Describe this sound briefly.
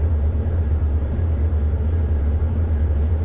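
A ship's engine running steadily while underway: a constant low drone.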